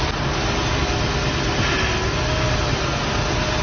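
Lexus LX470's V8 engine idling steadily.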